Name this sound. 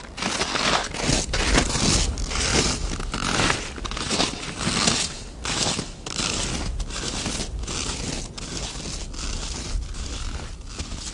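footsteps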